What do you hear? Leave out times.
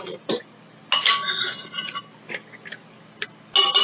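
Metal spoon clinking and scraping against a ceramic soup bowl: a few sharp clicks.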